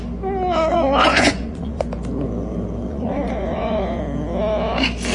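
A serval hissing and snarling: a sharp spit at the start, a wavering cry about half a second in, and a long hiss about four and a half seconds in.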